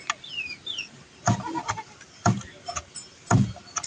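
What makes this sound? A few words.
rooster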